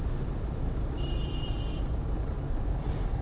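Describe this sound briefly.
Steady low rumble of slow-moving road traffic, engines and tyres on a wet road, heard from inside a car. There are four short horn toots from surrounding vehicles and a couple of sharp clicks.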